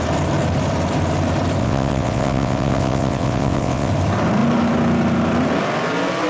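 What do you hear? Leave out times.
Drag cars rumbling at the starting line over crowd noise.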